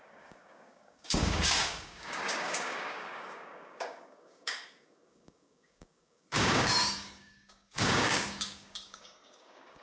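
Two 12-gauge over-and-under shotgun shots with slugs, about a second and a half apart, each followed by an echoing tail. Earlier there is another loud bang with a long fading tail, then a couple of light clicks.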